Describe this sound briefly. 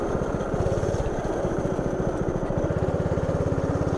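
Small 160 cc single-cylinder go-kart engine running steadily under throttle as the kart laps the track.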